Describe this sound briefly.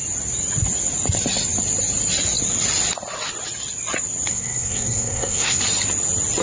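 A steady high-pitched insect trill, from crickets or similar insects, goes on throughout. Faint short knocks and splashes come from rubber toy ducks being picked up in shallow water.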